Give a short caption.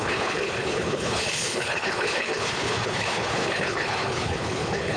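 BNSF trailer-on-flatcar freight train rolling past close by.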